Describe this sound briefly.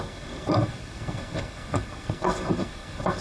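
Kitchen knife slicing cucumber on a plastic cutting board: a dozen or so irregular knocks of the blade striking the board, some with a short scrape.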